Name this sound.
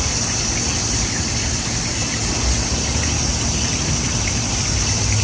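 cricket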